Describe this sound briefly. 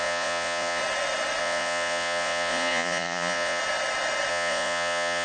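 Embossing heat tool blowing steadily, a loud even fan rush with a faint motor whine, melting clear embossing powder on the stamped cardstock until it turns shiny.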